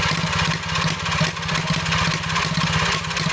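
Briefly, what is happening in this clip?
1934 Villiers WX11 (WBH variant) 2.5 hp hopper-cooled single-cylinder two-stroke stationary engine running steadily on its centrifugal governor, with a noisy, rapid, even exhaust beat.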